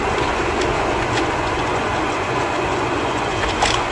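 Car driving: steady engine and road noise, with a small click near the end.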